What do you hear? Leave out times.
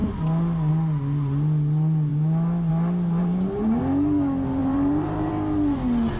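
Car engine heard from inside the cabin, driven hard on a wet track.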